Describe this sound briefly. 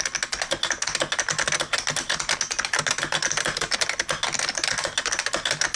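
Fast continuous typing on an AT&T 56k 460 ACW terminal keyboard with AT&T magnetic separation switches. These are a clicky, thunky design in which a magnet acts as the clicker and tactile element.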